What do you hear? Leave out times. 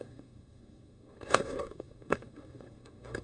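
Someone chewing a mouthful of Hot Tamales chewy cinnamon candies: faint, irregular wet mouth clicks and smacks.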